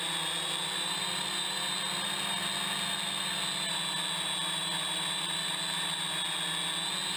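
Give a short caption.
Hexacopter's six electric motors and propellers running with a steady high whine over a lower hum, heard close up from a camera carried on the craft.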